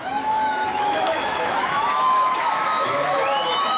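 Crowd in the stands cheering and shouting, with drawn-out whoops and calls overlapping.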